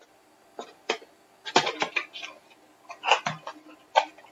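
Small kraft cardboard box being handled and opened by hand: a string of irregular taps, scrapes and rustles of cardboard, with a busier cluster about one and a half seconds in.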